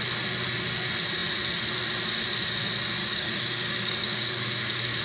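Small electric food processor (mini chopper) running steadily at full speed while its top is held down, its motor giving a constant high whine as the blade purées beans into a dip.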